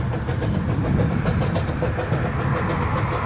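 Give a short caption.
Replica Baldwin 2-6-2T narrow-gauge steam tank engine No. 762 'Lyn' working a train, heard at a distance as a rumble of quick exhaust beats.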